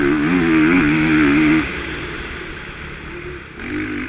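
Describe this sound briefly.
Motocross bike engine ridden hard on a sand track.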